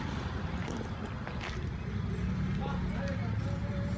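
Street ambience: a steady low rumble of vehicle engines, with a sharp knock about a second in and faint distant voices in the second half.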